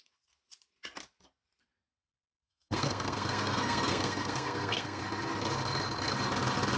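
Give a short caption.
Power drill running on plywood.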